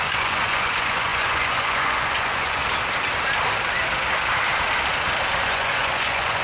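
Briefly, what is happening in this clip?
Large fire burning along a derailed chemical freight train: a steady rushing noise with scattered sharp pops and crackles.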